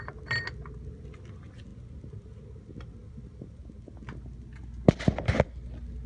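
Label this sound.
smoker handling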